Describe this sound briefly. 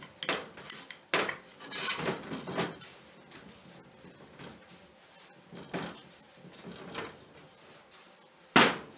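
Intermittent knocks, taps and handling noises as cold mashed potato is lifted off an enamel plate and patted out on a floured work surface, with a few sharper knocks spread through.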